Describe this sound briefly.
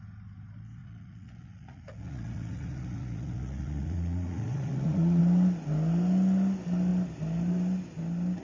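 A four-wheel-drive's engine trying to drive out of soft beach sand where it is bogged. It runs steadily.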